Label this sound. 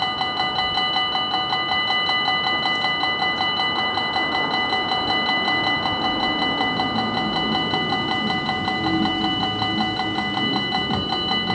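crossing bell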